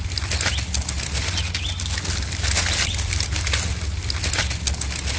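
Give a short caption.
Short rustles and crackles of dry leaf litter as a baby Siberian chipmunk scurries and forages over the forest floor, over a steady low hum.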